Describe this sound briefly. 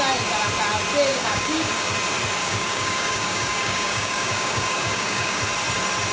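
Electric stand mixer running steadily, its whisk beating egg whites into meringue in a stainless steel bowl, with a steady motor whine.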